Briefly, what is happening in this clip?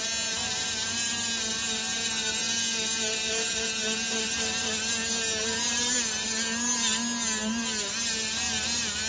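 Handheld electric rotary tool spinning a buffing wheel on a metal medal coated with liquid polishing compound.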